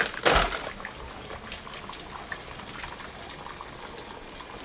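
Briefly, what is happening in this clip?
A spatula stirring and scraping sauce in a cast iron skillet.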